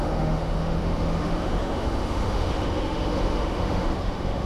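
Motorcycle engine running steadily while riding, with loud low wind rumble on the microphone.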